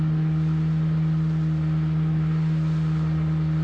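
Boat engine running at a steady speed, a loud, unchanging drone.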